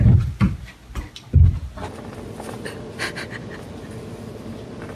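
Baby goats' small hooves thudding on wooden stair treads, two dull thumps about a second apart, followed by faint scratching and light ticking.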